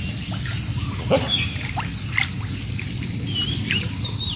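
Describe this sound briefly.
Outdoor rural ambience: scattered short bird chirps and whistles over a steady high buzzing drone and a low steady rumble.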